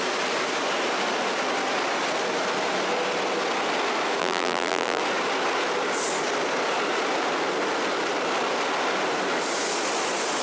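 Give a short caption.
R62A New York City Subway train pulling out of the station and rolling away into the tunnel, with a steady loud rumble of wheels on rail.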